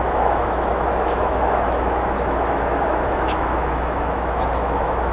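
Steady rushing outdoor ambient noise with a low rumble underneath, and a few faint, brief high chirps scattered through it.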